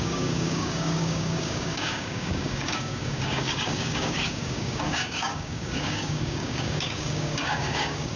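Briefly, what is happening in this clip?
Beef burger patties sizzling on a gas char grill over a steady low hum.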